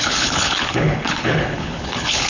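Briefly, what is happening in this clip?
Clear protective plastic film being peeled off the aluminium back of a new Apple iPad, crinkling and crackling in two spells with a few sharp snaps between them.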